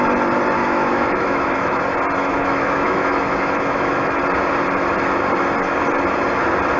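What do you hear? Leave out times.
250 cc quad ATV engine running while the quad is ridden, its note rising and falling a little with the throttle, over a steady noisy rush.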